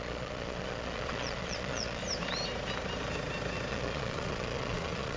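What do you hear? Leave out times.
Car engines idling steadily.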